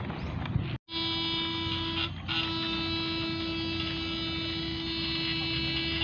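Battery-powered electrofishing shocker buzzing steadily while its two probes are held in the water to stun swamp eels. The buzz starts about half a second in, breaks off briefly once, and stops near the end.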